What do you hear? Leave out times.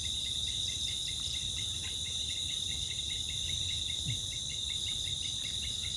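Chorus of crickets and other insects trilling steadily at several high pitches, some of the trills finely pulsed.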